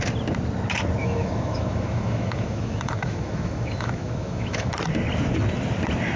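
Scattered faint clicks and taps of a handheld camera being handled and zoomed while tracking a bird, over a low steady hum; the loudest click falls a little past the middle.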